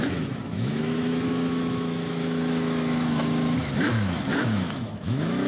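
Benelli 750 Sei's inline-six engine being revved. The revs climb about half a second in and are held high and steady for about three seconds, then drop, with a few quick rises and falls of the revs near the end.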